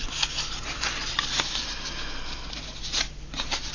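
Square of origami paper rustling and crinkling under the fingers as its creases are opened and pressed back on themselves: a steady run of small crackles and rubs with a brief lull past the middle.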